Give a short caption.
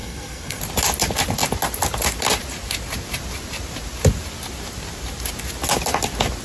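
A rabbit chewing cabbage leaf.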